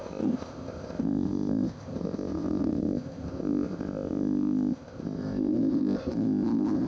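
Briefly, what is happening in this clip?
KTM 300 EXC TPI two-stroke enduro engine revving up and down again and again as the rider accelerates and shuts off over rough terrain, with short dips where the throttle closes.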